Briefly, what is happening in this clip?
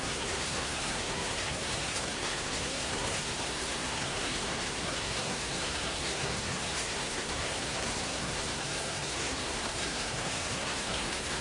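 Steady rain falling on a surface: an even hiss with a few sharper drop taps now and then.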